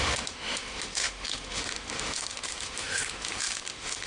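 Plastic wrapper of a Beng Beng chocolate wafer bar crinkling in the hands, a string of irregular sharp crackles as it is handled and opened.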